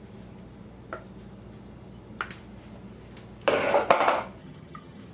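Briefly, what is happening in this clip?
A wooden spatula knocking and scraping against a plastic mixing bowl and a small metal loaf pan as raw meatloaf mixture is scraped out and patted into the pan. It makes a few light taps.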